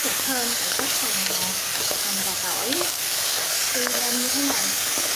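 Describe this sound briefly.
Pork pieces and minced garlic frying in hot oil in a pot.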